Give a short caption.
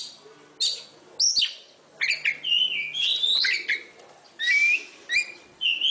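Oriental magpie robin singing.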